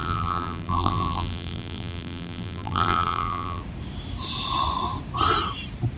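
A person breathing softly while writing: about five faint breaths in and out, a second or two apart.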